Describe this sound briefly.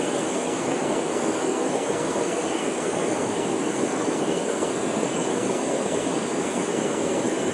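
Waterfall plunging into a rock pool, a steady unbroken rush of falling water. A steady high-pitched cicada drone sits above it.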